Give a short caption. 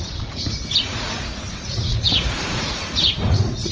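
Small birds chirping over and over, with several short bursts of rustling from a peacock shaking its fanned train in courtship display.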